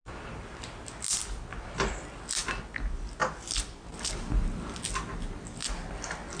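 Silicone spatula pressing and mashing softened butter against the side of a glass bowl to soften it. There is a sharp tap about half a second in, then irregular soft clicks and squishes.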